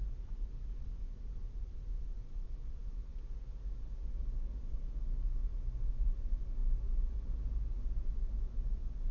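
Car driving noise heard from inside the cabin: a steady low rumble of engine and tyres at town speed, a little louder past the middle as the car picks up speed.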